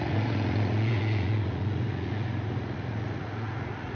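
A steady low mechanical hum, like a motor or engine running, easing slightly near the end.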